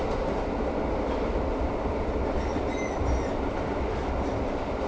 Recording of a train from the inside with recorder placed on a shelf.
Recorded with UNI mics of Tascam DR100mk3